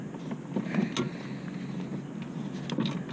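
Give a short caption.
Hand ratchet with an 8 mm deep-well socket clicking in short, irregular runs as a screw under the dashboard is backed out.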